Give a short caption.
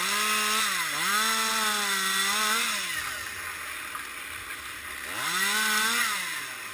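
Small top-handle chainsaw revving up to full speed and dropping back to idle about half a dozen times as it cuts through pine limbs.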